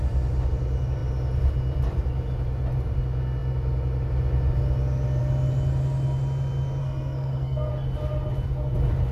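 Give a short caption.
VDL DB250 double-decker bus heard from inside the passenger saloon while on the move: a steady diesel drone with a whining tone above it. The whine rises in pitch several times as the bus gathers speed, and the engine note shifts a few times.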